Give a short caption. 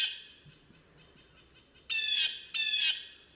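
Blue jay calling, about fifteen loud 'jay' calls given singly or in quick pairs, with short pauses between.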